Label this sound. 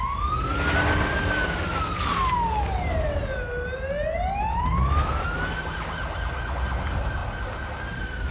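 siren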